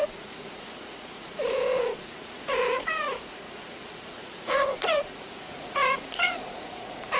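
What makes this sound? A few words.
cat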